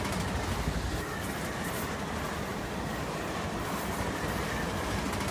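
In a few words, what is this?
passenger train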